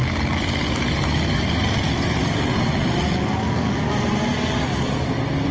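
Engines of a pack of street cars and pickup trucks racing on a dirt oval, a loud steady drone that cuts in suddenly at the start.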